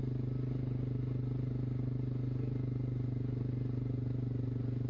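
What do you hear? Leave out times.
ATV engine running at a steady, unchanging speed, heard close up.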